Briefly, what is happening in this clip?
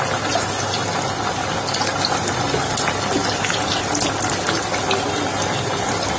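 Batter-coated chicken pakoras deep-frying in hot oil: a steady sizzle and bubbling with many small crackles and pops.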